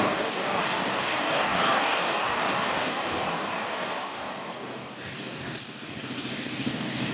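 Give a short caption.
Diesel-hauled passenger trains passing at track side, the wheels rattling and clacking over the rails.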